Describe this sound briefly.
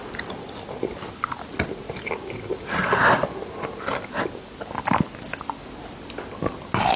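Close-miked eating sounds of creamy carbonara spaghetti.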